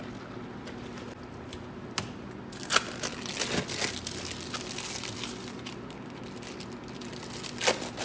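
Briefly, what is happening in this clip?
Kitchen handling sounds.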